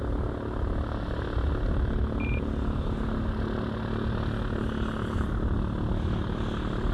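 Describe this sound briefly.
Electric motor and propeller of an RC aerobatic plane (E-Flite Extra 300 3D) running in flight, mixed with wind rumbling on the microphone.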